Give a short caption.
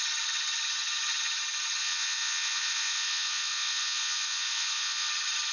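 Belt grinder running with a burl-wood knife handle pressed against the sanding belt: a steady high whine and hiss.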